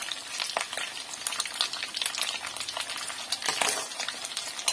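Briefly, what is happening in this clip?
Food frying in oil in a steel kadai, with a steady sizzle, while a perforated metal spoon stirs it and scrapes and clicks against the pan over and over.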